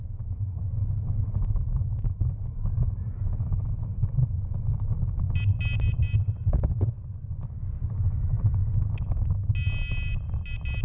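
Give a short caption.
Steady low rumble of wind on the microphone of a bike-mounted action camera as the bicycle rolls along the towpath.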